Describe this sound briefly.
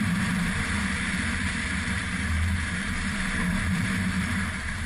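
Wind rushing over an action camera's microphone together with the hiss of skis sliding and carving on groomed snow during a downhill run, swelling and easing in waves.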